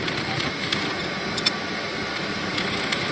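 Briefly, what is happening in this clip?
Slotting machine cutting gear tooth flanks with a single-point tool bit: a steady mechanical clatter of the reciprocating ram and cutting, with a few sharp clicks.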